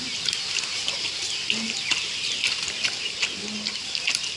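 Dog chewing and smacking on a ripe papaya, with irregular sharp wet clicks several times a second. Two short low calls sound in the background.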